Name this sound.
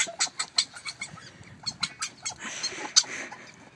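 young animal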